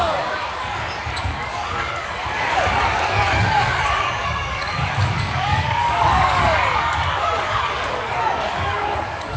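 Basketball game play on a hardwood gym floor: sneakers squeaking in short, repeated chirps as players cut and run, with a ball bouncing, over continuous crowd voices.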